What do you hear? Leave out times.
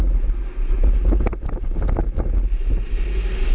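Car driving away fast.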